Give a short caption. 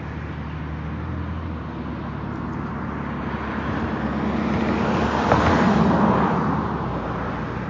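A motor vehicle passing close by on the street.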